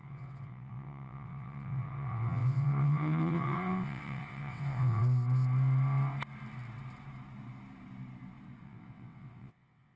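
Car engine heard from a hood-mounted camera, revving up with its pitch rising for about two seconds as the car accelerates, then loud again for another second or so after a brief dip. About six seconds in the loud part stops suddenly with a sharp click, leaving a lower steady running sound.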